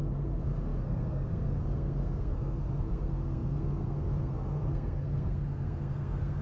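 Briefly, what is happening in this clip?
Steady low drone of a car, engine and road noise running evenly.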